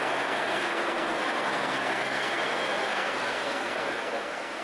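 Helicopter flying away, its rotor and turbine noise with a steady low hum gradually fading as it climbs off.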